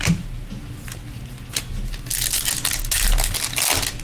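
A trading card pack wrapper being torn open and crinkling, with a short click about a quarter second in and two sharp rips near the end.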